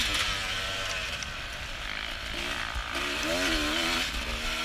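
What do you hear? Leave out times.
Beta 300 RR two-stroke single-cylinder dirt bike engine ridden hard, its pitch rising and falling over and over with the throttle and gear changes. Sharp knocks and clatter from the bike come through over rough ground.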